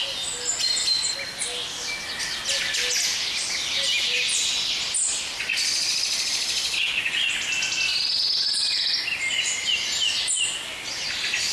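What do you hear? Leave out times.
Woodland birdsong: several birds singing and calling at once, a continuous chorus of chirps and short trills.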